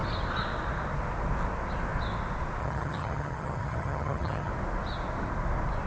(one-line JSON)
{"title": "Innsbrucker Straße, Magdeburg - Cars, birds, leaves, background highway", "date": "2018-12-23", "description": "Dead end side street, Tascam-DR07. Normalization, very light compression, noise removal.", "latitude": "52.11", "longitude": "11.61", "altitude": "57", "timezone": "Europe/Berlin"}